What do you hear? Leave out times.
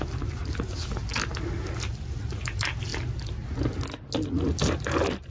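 Hands handling a Blu-ray steelbook case: scattered crinkles and small clicks.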